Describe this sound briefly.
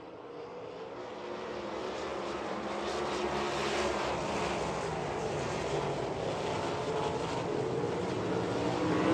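Dirt-track sprint car engines droning on the track.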